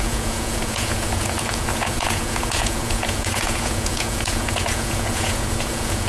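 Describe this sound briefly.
Plastic Rubik's Cube layers being twisted by hand, with irregular clicks and clacks as the faces snap round.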